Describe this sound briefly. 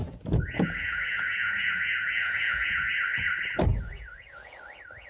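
Aftermarket car alarm siren going off in a 2020 Mazda 3, tripped while armed. A few clicks and knocks come first.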